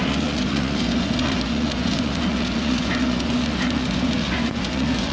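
Shielded metal arc (stick) welding arc crackling and sizzling steadily as a flat-position bead is run, with a steady low machine hum underneath.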